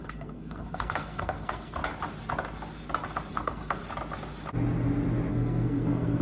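Hand-cranked countertop spiralizer cutting zucchini into noodles: a run of irregular clicks and crackles from the blade and crank. A little over two-thirds of the way through, this gives way abruptly to a steady low hum.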